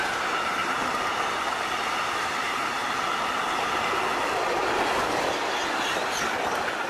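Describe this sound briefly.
Freight train hauled by a class 181 electric locomotive passing close by, with a long string of open wagons.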